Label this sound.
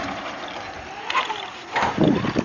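BMX bike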